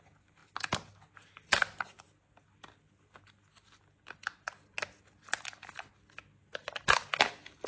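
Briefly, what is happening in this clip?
Crinkling and tearing of a Kinder Joy egg's foil lid and plastic shell as it is opened, in separate bursts of rustling with a few sharp clicks from the plastic toy capsule.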